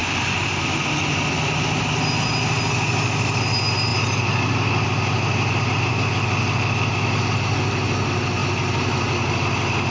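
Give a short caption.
Diesel-electric locomotive arriving at a station, its engine running slowly.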